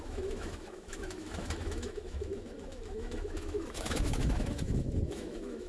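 Domestic pigeons cooing continuously, low and wavering, in a small loft. About four seconds in comes a short, loud burst of noise.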